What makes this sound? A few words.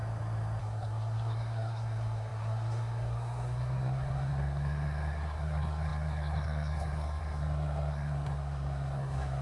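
airplane engine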